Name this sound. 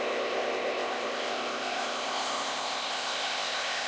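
diesel engine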